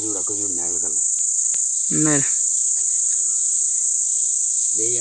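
Steady high-pitched chirring of insects, with a few short vocal calls over it, the loudest about two seconds in.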